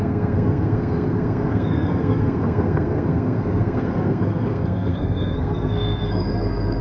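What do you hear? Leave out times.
Armored military patrol vehicle driving: steady engine drone and road noise with a constant whine, heard from its open gun turret.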